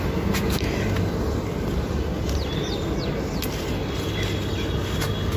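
Outdoor ambience: a steady low rumble with a few short bird chirps about two and a half seconds in and scattered light clicks.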